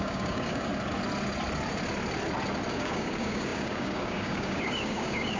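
Mack automated side-loader garbage truck running steadily, its engine and hydraulics working as the side arm lifts and tips a wheelie bin into the hopper. A few bird chirps come in near the end.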